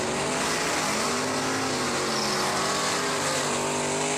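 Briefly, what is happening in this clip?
V8 engines of two classic Plymouth drag cars revving, launching and accelerating down a drag strip. The engine pitch climbs and drops repeatedly through the gear changes.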